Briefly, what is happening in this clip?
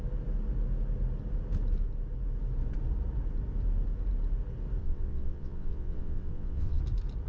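Car driving on a road: steady engine and tyre rumble, with its engine tone shifting a little as it goes.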